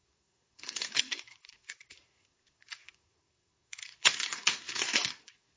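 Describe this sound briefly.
Toy cars clattering and rattling against each other as a hand rummages through a plastic bin full of them, in three bursts of quick clicks.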